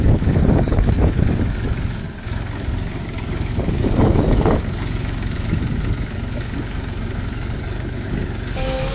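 Mahindra 275 DI TU XP Plus tractor's three-cylinder diesel engine running at low revs, louder for a second or so at the start and again about four seconds in.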